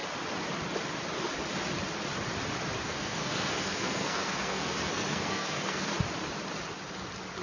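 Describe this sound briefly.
Small waves washing in and draining back over black lava rocks at the shoreline, a continuous rush that swells and eases.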